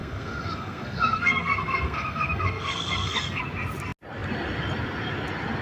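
A bird calls in a quick run of repeated notes for about a second and a half, starting over half a second in, with a shorter higher call just after, over a low steady outdoor background. The sound cuts out for an instant about two-thirds of the way through.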